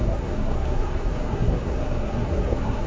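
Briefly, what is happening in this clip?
Car driving along a city road: a steady engine and road rumble.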